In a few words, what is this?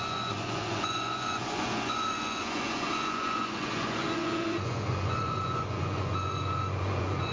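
reversing alarm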